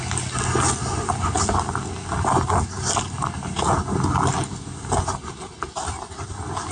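Footsteps crunching on gravel and dry brush, with irregular crunches and scrapes about a second apart.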